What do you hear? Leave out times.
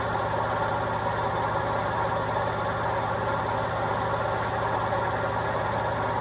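Indesit front-loading washing machine on its spin cycle at full speed.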